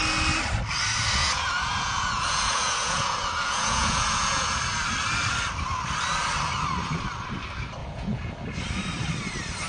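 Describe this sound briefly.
Small electric motors of a toy radio-controlled excavator whining in stretches as its arm, bucket and tracks move.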